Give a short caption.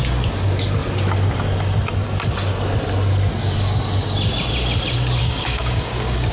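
Water lapping and dripping at the shoreline over a steady low rumble, with a few sharp clicks.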